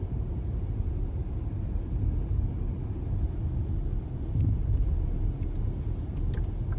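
Steady low rumble of road and engine noise inside a moving car's cabin; it stops abruptly just before the end.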